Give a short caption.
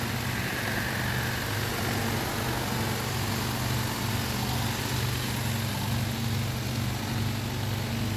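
A 2002 Chevrolet Avalanche's V8 idling.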